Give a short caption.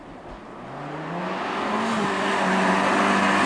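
Rally car engines at hard throttle on a snowy gravel stage, pitch climbing and dropping with gear changes.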